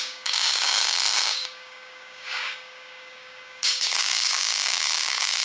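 MIG welding arc on quarter-inch steel plate, crackling in short runs: about a second of welding near the start, a brief spark-off in the middle, then a longer run of about three seconds from two-thirds of the way in. In the gaps there is a steady hum from the welding machine.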